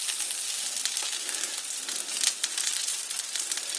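Onions and steak sizzling on a hot griddle: a steady faint hiss with scattered small pops.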